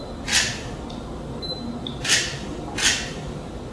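Three short, crisp swishing sounds as long hair is handled close to the microphone: one about half a second in, then two close together near the end.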